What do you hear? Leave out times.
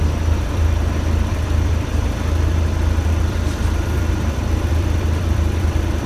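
Scania OmniDekka double-decker's DC9 five-cylinder diesel heard from the upper deck.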